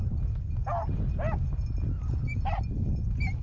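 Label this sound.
hound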